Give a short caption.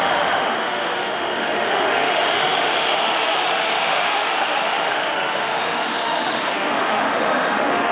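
Football stadium crowd noise.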